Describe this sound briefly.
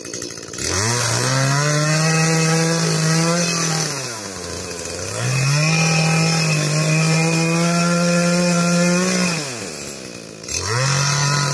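Two-stroke chainsaw running low and quieter.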